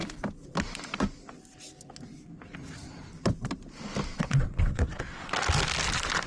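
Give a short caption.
Plastic food packaging and bags crinkling and rustling in repeated bursts as groceries are handled and pulled from a cooler.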